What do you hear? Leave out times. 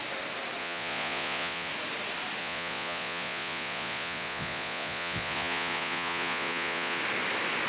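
Kuang Si Falls.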